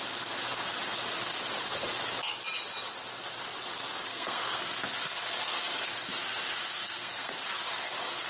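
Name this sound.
frying food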